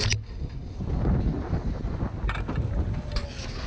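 Wind buffeting the camera's microphone with a loud, uneven rumble, broken by a sharp clatter right at the start and a few short clacks in the second half, from equipment and the chairlift loading area.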